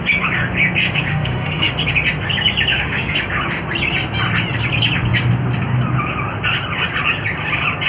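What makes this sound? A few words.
cockatiel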